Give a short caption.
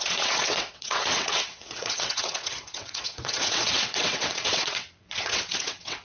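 Crinkling and rustling of a cross-stitch kit's packaging as its contents are pulled out, in irregular bursts with short pauses.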